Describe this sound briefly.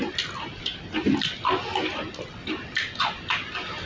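A person chewing and lip-smacking while eating curry and rice by hand, picked up close. Irregular wet clicks and smacks.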